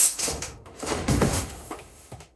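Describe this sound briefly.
A cat scrambling with its claws against a wooden wall and onto a cardboard box.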